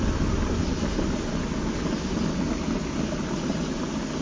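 Steady rushing noise of flowing creek water, an even hiss with a low rumble underneath.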